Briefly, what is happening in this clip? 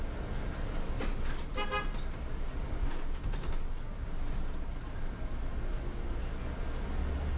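City street traffic with a steady low vehicle engine rumble.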